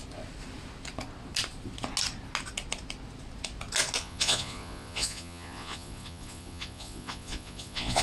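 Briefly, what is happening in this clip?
Meccano Junior plastic beams, bolts and nuts clicking and clacking as they are handled and screwed together by hand: scattered sharp clicks.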